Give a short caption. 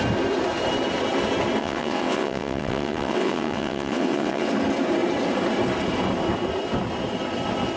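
A 7.5-inch gauge ride-on miniature train running along its track, its wheels rolling and clattering steadily over the rails.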